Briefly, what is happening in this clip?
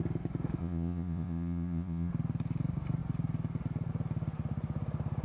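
Dirt bike engines revving.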